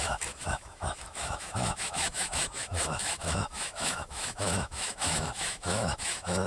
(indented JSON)
{
  "title": "cutting wood - harvesting the 'decapitated face' during the KODAMA residency",
  "date": "2009-10-20 12:34:00",
  "description": "we found a beautiful formation of wood here on a stump, and proceeded to 'extract' it by sawing it off - Recording made during KODAMA residency at La Pommerie Sept 2009",
  "latitude": "45.68",
  "longitude": "2.13",
  "altitude": "841",
  "timezone": "Europe/Berlin"
}